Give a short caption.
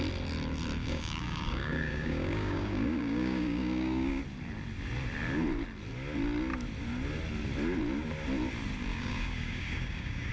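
Honda motocross bike engine under race throttle, heard from on board: the revs climb and fall again and again as the throttle is opened and shut.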